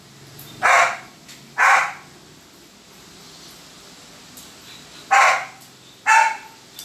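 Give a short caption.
A dog barking.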